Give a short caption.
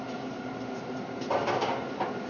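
Steady hum of commercial bakery equipment and fans around a rack oven.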